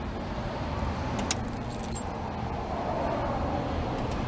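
Keys jangling on the key fob of a 2005 Dodge Grand Caravan, with one sharp click about one and a half seconds in and a few lighter ticks after it, over a steady low hum.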